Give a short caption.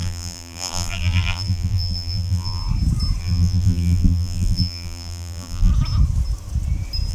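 A herd of goats in a pasture.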